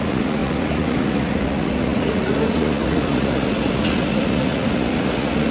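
Air-conditioning exhaust of a standing LHB AC coach running: a steady rushing noise with a constant low hum.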